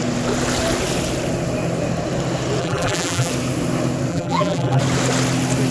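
Jet ski engine running with a steady hum as it powers a flyboard through its hose, over the rushing hiss of the flyboard's water jets.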